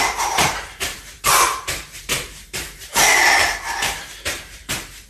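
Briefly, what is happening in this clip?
A man breathing hard while doing jumping jacks.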